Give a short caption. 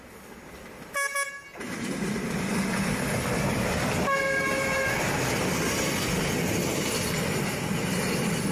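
GM-06 locomotive's horn sounding.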